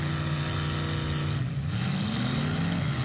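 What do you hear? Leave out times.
Several demolition derby cars' engines revving hard again and again, their pitch climbing and falling as they accelerate, with a few sharp bangs scattered through.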